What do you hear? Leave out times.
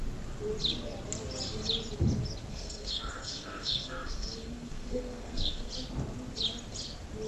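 Sparrows chirping faintly: short, high chirps repeated in quick runs all the way through.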